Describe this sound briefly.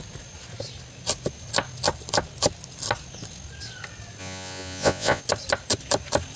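Steel cleaver chopping small red onions on a wooden chopping board.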